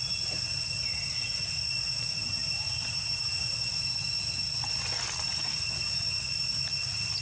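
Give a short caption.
Steady high-pitched insect chorus, a continuous drone at more than one pitch, over a low rumble.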